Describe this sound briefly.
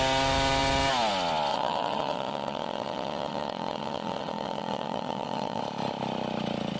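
Stihl 070 chainsaw, a big two-stroke, running steadily at full throttle while ripping lengthwise along a log to mill a plank.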